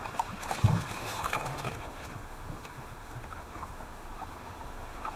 Brett Avenue, Takapuna, Auckland, New Zealand - Sea waves into lava log hole
Recorded with directional mic inside a lava hole by the beach, outer edge of the hole. Sounds of walkers in the distance.
26 August 2020, 14:56